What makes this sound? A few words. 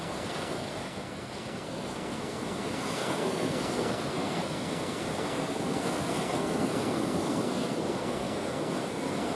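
wind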